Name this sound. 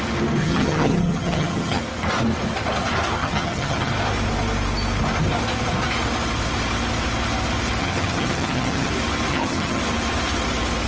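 excavator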